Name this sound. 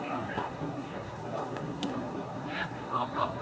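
shouting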